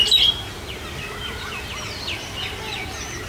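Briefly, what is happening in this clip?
Small birds chirping over and over in short, quick high calls.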